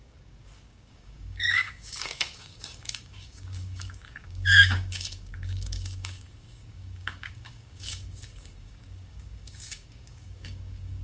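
Soft plastic bag of thick green liquid squeezed out by hand over slime: wet squelches and crinkling of the plastic, with two louder squeaky squelches about one and a half and four and a half seconds in, then scattered smaller crackles as the emptied bag is wrung out.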